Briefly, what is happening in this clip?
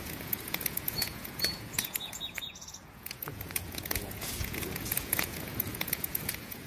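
Wood campfire burning, with dense crackling and popping over a soft rush of flame.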